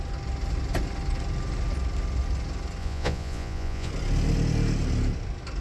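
Car engine running with a steady low rumble, heard from inside the cabin as the car rolls slowly over a dirt track. Two sharp clicks come about a second in and just past three seconds, and the low rumble grows louder for about a second near the end.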